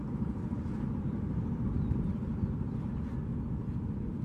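Steady low rumble of boat engines over the river, even and unbroken.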